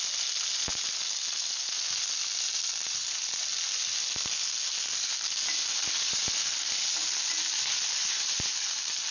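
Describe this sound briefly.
Garlic cloves sizzling in hot mustard oil in a small kadai: a steady, loud frying hiss, broken by a handful of sharp clicks as the cloves are stirred with a metal spatula.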